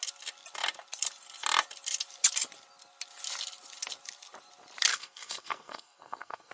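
Wrench clinking and scraping against a steel brake line fitting as it is fitted and turned: irregular sharp metallic clicks, a few louder ones about a second in, near two and a half seconds and around five seconds.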